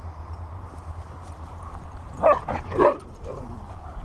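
A husky barking twice, two short barks about half a second apart in the second half, over a steady low rumble.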